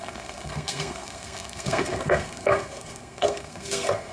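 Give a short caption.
Wooden spoon stirring a thick mushroom cream sauce in a metal pan over a faint sizzle.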